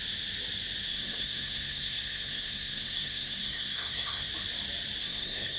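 A steady high-pitched hiss with no change in level, under a faint murmur of a voice about two thirds of the way through.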